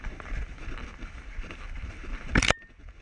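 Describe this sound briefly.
Handling noise from an action camera strapped to a running husky shepherd mix: irregular thumps from its strides and a rough rustling.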